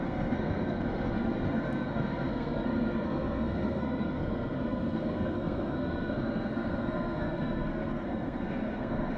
Binckhorst, Laak, The Netherlands - hot air vent
hot air vent recorded with sennheiser ME-66